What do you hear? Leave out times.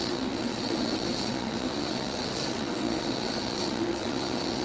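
Steady machine-shop noise from heavy machinery running.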